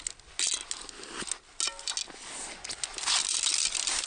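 Arrows being pulled out of a foam block archery target: scraping and crackling as the shafts drag through the foam, with scattered sharp clicks, the longest scrape about three seconds in.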